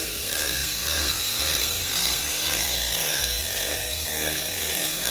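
Toy RC mini helicopter's small electric rotor motors buzzing steadily with a high hiss of spinning blades, as it flies while towing a toy car. A sharp knock comes near the end.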